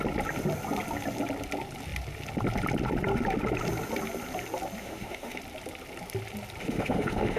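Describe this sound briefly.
Scuba diver breathing through a regulator underwater.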